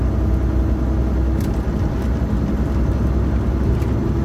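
Steady low drone of a Volvo VNL860 semi truck's engine and tyres cruising at highway speed, heard from inside the cab. Two faint clicks come through, one about one and a half seconds in and one near the end.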